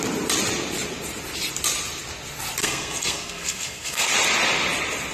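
Badminton rackets striking a shuttlecock in a fast doubles rally in a reverberant sports hall, a sharp crack about once a second, with the loudest hit, an overhead smash, about three and a half seconds in.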